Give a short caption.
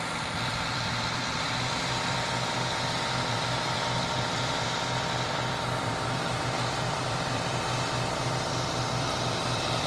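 Landini Powerfarm 90 tractor running steadily while it drives a Dalla Fiora mower-conditioner through ryegrass: a steady machinery drone with held whining tones.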